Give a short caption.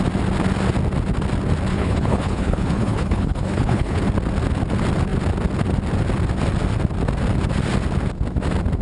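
Racing powerboat under way at speed: its engine running at a steady pitch under heavy wind buffeting on the microphone and the rush of water against the hull.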